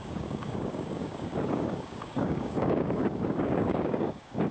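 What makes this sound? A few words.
wind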